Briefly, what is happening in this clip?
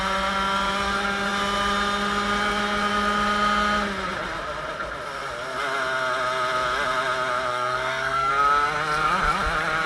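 Two-stroke racing kart engine at full race pace, revs climbing along the straights and falling through the corners.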